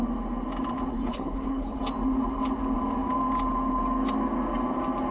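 Nissan 180SX engine heard from inside the cabin at speed on track: a steady drone, with a higher tone that rises slightly about three seconds in. Scattered sharp ticks come through over it.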